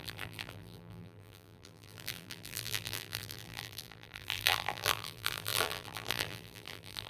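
A Topps Archives baseball card pack's wrapper crinkling and tearing as it is pulled from the box and torn open. The crinkling comes in a run of rustles that is loudest about four and a half seconds in.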